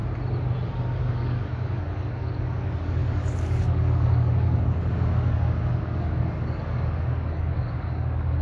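A steady low hum, a little louder in the middle, with faint high chirps repeating evenly in the background and a brief high hiss about three seconds in.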